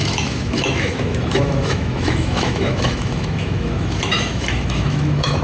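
Fork and knife clinking and scraping against a plate while cutting a sauced breaded cutlet: irregular sharp clinks over a low steady hum.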